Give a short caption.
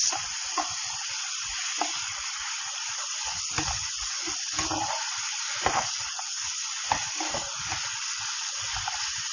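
Sliced mushrooms sizzling steadily in hot oil in a frying pan, stirred with a wooden spatula that gives occasional short knocks and scrapes against the pan.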